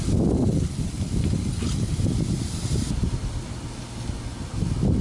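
Flank steaks sizzling on a gas grill: a steady hiss that drops off sharply about two and a half seconds in, over a low rumble.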